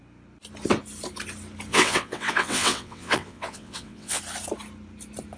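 Unboxing noises: a cardboard box, its foam packing insert and the plastic wrapping being handled. From about half a second in there is a busy run of scrapes, rustles and crinkles.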